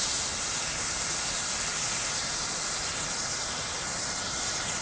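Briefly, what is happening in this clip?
Red Ultralux Breslauer Feuer, a magnesium Bengal flare, burning with a steady hiss.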